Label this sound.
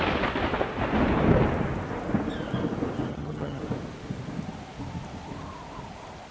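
thunderstorm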